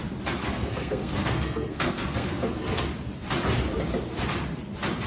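An 8-lane stick pack machine filling and sealing chocolate paste sticks runs over a steady mechanical din. Its sealing and cutting strokes come as regular sharp clacks with a hiss, the strongest about every second and a half.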